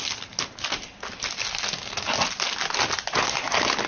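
Plastic packaging crinkling as it is handled: a quick, irregular run of small crackles that grows denser about a second in.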